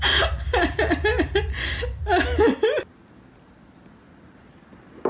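A person laughing in quick, rhythmic bursts, which stops abruptly about two and a half seconds in. A quiet room follows, with a faint steady high-pitched tone and one short sound near the end.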